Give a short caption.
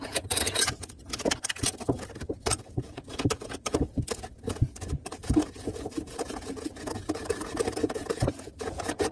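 A faucet mounting nut being turned by hand up the threaded shank, giving a rapid, irregular run of small clicks and scrapes.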